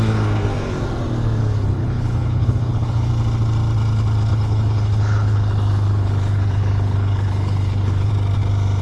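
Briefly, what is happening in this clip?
2004 Polaris RMK 800 snowmobile's two-stroke twin running under way, its pitch rising and falling with the throttle.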